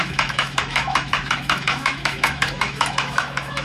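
Whisk beating an egg-and-milk wash in a bowl, clicking against the bowl's sides in a quick, steady rhythm of about six strokes a second.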